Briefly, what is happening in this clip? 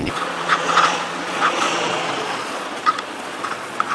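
Pencil sketching on a stretched canvas: light, irregular scratches and taps.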